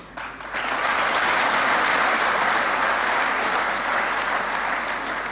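A large seated audience applauding, swelling quickly about a second in, then fading toward the end.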